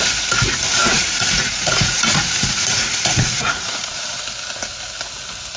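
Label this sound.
frying food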